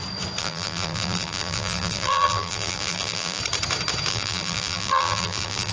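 Light, quick taps of a palm against the rim of a stainless-steel mesh sieve, sifting black glutinous rice flour. Twice, about three seconds apart, a brief animal call cuts in.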